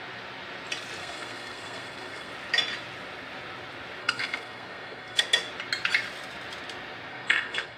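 Steel ladle and small tempering pan clinking against a stainless steel pot as the hot tempering is tipped and scraped into the tamarind gravy, a series of sharp clinks that bunch together about five to six seconds in. A steady hiss runs underneath.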